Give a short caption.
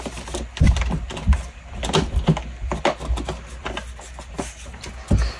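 Paper banknotes being counted and shuffled on a desk: irregular soft rustles, flicks and light taps, with a few sharper ticks scattered throughout.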